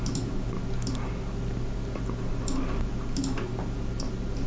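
Computer mouse clicking: scattered sharp clicks, some in quick pairs, over a faint steady low electrical hum.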